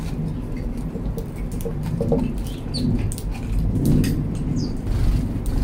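House sparrows pecking seed in a wooden feeder tray: a scatter of quick dry clicks, with a few short chirps. A steady low city hum runs underneath.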